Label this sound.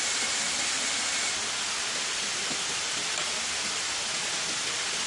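noise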